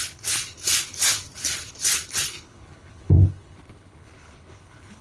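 Trigger spray bottle squirting water onto a paper towel to dampen it: about eight quick hissing squirts, roughly three a second, stopping before the middle.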